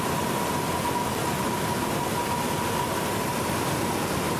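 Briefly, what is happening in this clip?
Steady cabin drone of a Cessna 172's piston engine and propeller in flight, heard from inside the cockpit. A thin, steady high-pitched tone runs through it.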